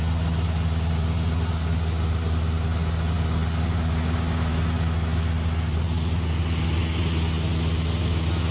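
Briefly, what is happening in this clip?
Cessna 172's piston engine and propeller running steadily at constant power, a loud, even drone.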